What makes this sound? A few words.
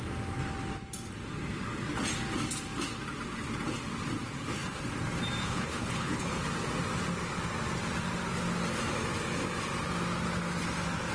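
train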